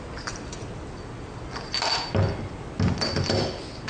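Flashlight batteries being handled and tipped out of the flashlight's tube: a few sharp metallic clinks and knocks, starting about two seconds in, some with a short high ring.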